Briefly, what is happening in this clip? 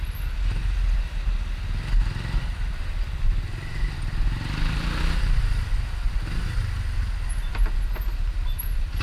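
Motorcycle engine running at low speed during slow riding, heard from the rider's position, with a couple of brief swells in level.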